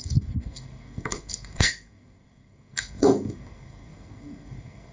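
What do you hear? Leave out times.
Scissors snipping through satin ribbon: several separate short, sharp snips and clicks with handling rustle between them.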